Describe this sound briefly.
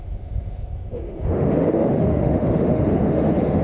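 Loud wind rushing over a pole-mounted action camera's microphone in paraglider flight.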